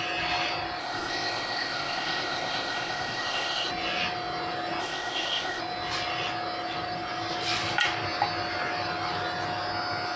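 Electric pet hair clipper running with a steady hum while trimming a dog's face and ear fur. About eight seconds in there is a sharp knock, the loudest sound, followed by a smaller one.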